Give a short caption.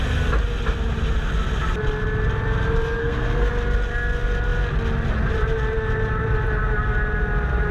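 Race truck engine at racing revs, heard on board under heavy wind rumble. The engine note holds steady for a long stretch.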